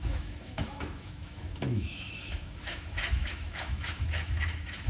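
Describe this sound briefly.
Kitchen clatter: plates, a cup and cutlery knocked and set down in a string of short clicks and knocks, over the faint sizzle of a potato galette frying in olive oil.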